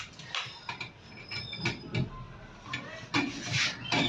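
A screwdriver and the sheet-metal parts of a laminating machine being worked at the heater rod's bracket, making irregular sharp clicks and rasping scrapes as the rod is unfastened.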